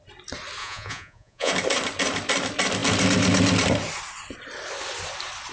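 Industrial sewing machine running a short burst of stitches, about two seconds long, starting a second in and then stopping. Cloth rustles softly as the fabric is handled before and after.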